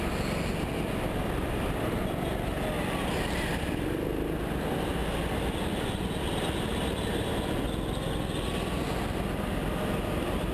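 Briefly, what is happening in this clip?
Go-kart engine running hard through laps, recorded up close on the kart, with its pitch rising and falling through the corners.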